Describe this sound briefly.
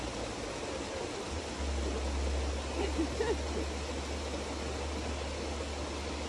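Steady rush of flowing stream water below a waterfall.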